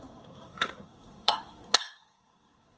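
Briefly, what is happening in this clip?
Small hammer tapping a flat steel bar held against the casing of an Electrolux vacuum cleaner motor, knocking the housing apart to get at the armature. About fifteen sharp metallic taps at an irregular pace, often in pairs.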